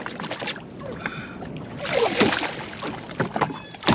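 Water sloshing and splashing against the side of a jet ski as a hooked snapper is brought to the surface and grabbed by hand, with wind on the microphone.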